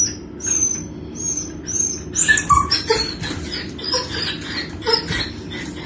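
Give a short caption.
Long-haired dachshund whining in a long run of short, high-pitched squeaks, with a few louder falling yelps.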